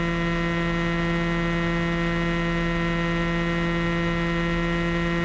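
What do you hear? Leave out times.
Airstar Mongoose RC helicopter in flight, its powerplant and rotor running at a steady pitch, heard close up from a camera strapped to its nose.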